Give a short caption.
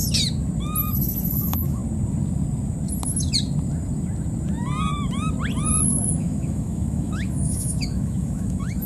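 Outdoor wetland ambience: a steady low rumble with many short chirping calls scattered through, some rising and falling with overtones, others thin and very high.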